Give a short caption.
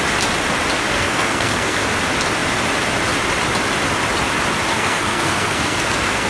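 Steady, even rain hiss without let-up.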